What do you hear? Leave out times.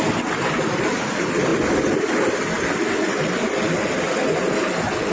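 Small rocky stream rushing and cascading over boulders: a loud, steady rush of white water.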